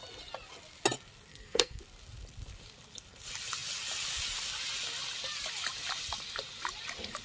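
A metal spatula knocks twice against a metal karai. Then water is poured from a bottle into the hot fried masala and oil, which hisses steadily for about four seconds as the water hits it.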